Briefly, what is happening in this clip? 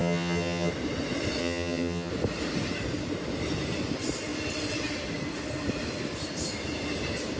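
Intermodal freight train of container and trailer flatcars rolling past: steady rumble and clatter of steel wheels on the rails, with high wheel squeal at times.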